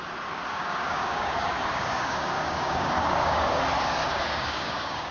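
A vehicle passing on the roadway beside the walkway, its road noise swelling to a peak about three seconds in and then fading.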